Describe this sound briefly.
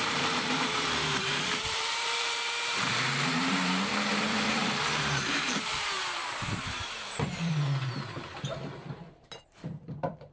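Corded electric drill boring holes in a metal guitar-pedal enclosure held in a vise.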